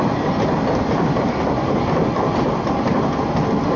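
Okuma MCR-B II double-column CNC machining center running: a steady, dense mechanical clatter with many small irregular ticks and rattles.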